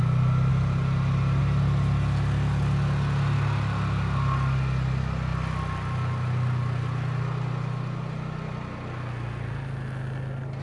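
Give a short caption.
Polaris Ranger 6x6 UTV engine running while it pushes snow with a plow blade.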